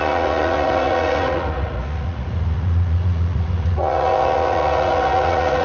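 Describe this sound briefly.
A diesel freight locomotive, a GE ES44AC-H leading a grain train, sounds its horn for a grade crossing in two long blasts.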